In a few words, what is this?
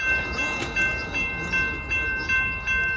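crossing bell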